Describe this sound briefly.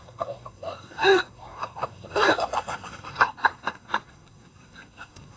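A young child's high-pitched voice making short vocal sounds and laughs, four or so brief bursts, with light clicks and taps in between.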